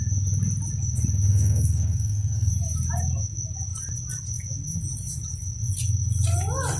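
Night outdoor ambience: a continuous high-pitched insect trill over a steady low rumble on the microphone, with faint voices of people talking briefly, about two and a half seconds in and again near the end.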